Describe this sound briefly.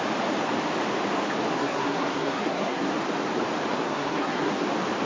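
Steady rush of a creek running through fresh mudslide deposits.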